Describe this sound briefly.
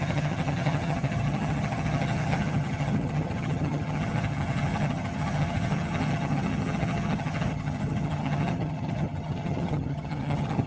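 Ultralight trike's engine idling steadily with its pusher propeller turning.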